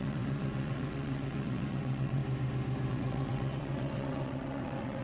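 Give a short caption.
Gravely zero-turn riding mower's engine running steadily at mowing speed with the blades cutting thick grass, a constant drone at an unchanging pitch.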